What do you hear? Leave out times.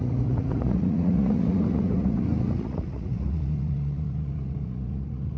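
Dodge Charger R/T's 5.7 L Hemi V8 accelerating, heard from inside the cabin.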